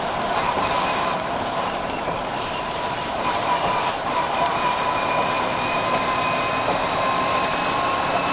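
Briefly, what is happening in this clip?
A 1999 Nova Bus RTS-06 transit bus with a Detroit Diesel Series 50 engine and ZF Ecomat transmission running under way.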